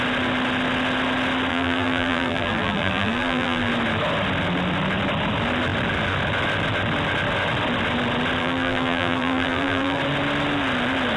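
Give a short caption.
Hillman Imp race car's rear-mounted four-cylinder engine running hard under racing load, heard loud from inside the cabin.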